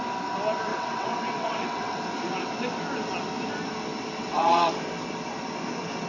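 Steady hum of supermarket meat-department refrigeration and ventilation machinery, with faint voices and a short louder bit of talk a little before the end.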